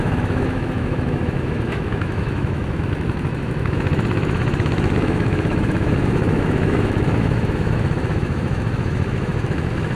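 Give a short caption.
Small go-kart engines running at low speed, several karts at once, with a steady even drone.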